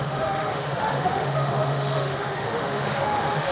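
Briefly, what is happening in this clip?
Tractor engine running steadily under heavy load as it pulls a weight-transfer sled, beginning abruptly just after a brief gap at an edit.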